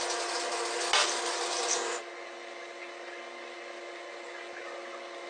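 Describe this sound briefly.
Quick back-and-forth rubbing strokes on a hard surface, as in hand sanding or scrubbing a part.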